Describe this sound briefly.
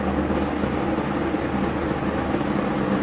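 Steady low mechanical hum with an even hiss: the constant background noise of a room, from something like a running fan.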